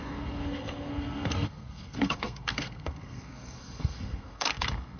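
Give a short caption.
Clicks, knocks and metal clanks of tools and parts being handled as a car battery is disconnected and removed.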